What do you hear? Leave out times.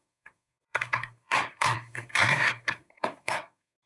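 Hard plastic shell of an OtterBox Defender iPad case being unclipped and prised apart by hand: an irregular run of clicks and snaps as its clips let go, with some duller knocks of the plastic parts on the table.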